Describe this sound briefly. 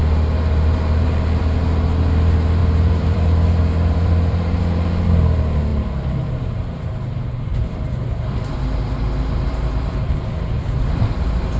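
Midland Red BMMO D9 double-decker bus's diesel engine pulling under load.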